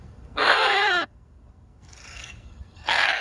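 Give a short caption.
Macaw squawking.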